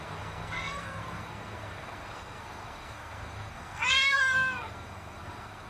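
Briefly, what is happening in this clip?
A cat meowing repeatedly to be let in.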